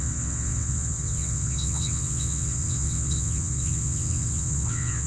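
Outdoor ambience: a steady high insect drone of crickets or cicadas over a low steady rumble, with a few faint clicks and some short chirps near the end.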